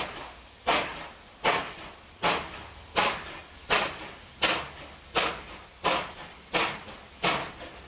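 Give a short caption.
Streamlined C38 class steam locomotive 3801 starting a train with slow, heavy exhaust beats that gradually quicken, and hissing from its open cylinder drain cocks.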